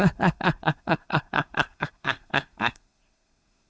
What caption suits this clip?
evil chuckle human laugh
the sound of a villain laughing
human, laugh, evil, laughter